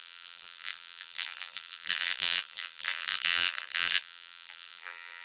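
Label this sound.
shop machinery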